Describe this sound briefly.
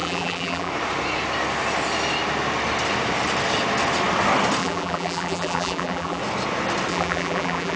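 UD Trucks Quon's diesel engine and road noise heard from inside the cab while driving, with a steady low engine drone.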